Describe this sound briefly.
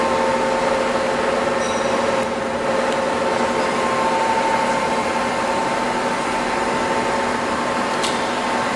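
VOEST ALPINE DA 300/3 centre lathe running without cutting: a steady mechanical hum with several steady whining tones.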